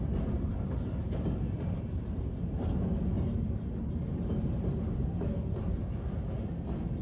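Freight train of empty trash container cars rolling steadily past a grade crossing, a steady low rumble of wheels on rail with light irregular clicks, heard from inside a car.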